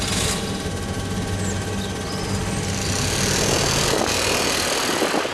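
Motorbike engine running steadily with an even low hum, which drops away near the end.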